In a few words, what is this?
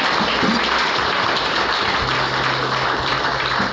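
applause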